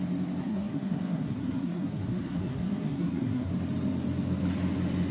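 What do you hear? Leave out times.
Continuous frying machine running on test: a steady machine hum from its motors, with a low drone and a few steady tones.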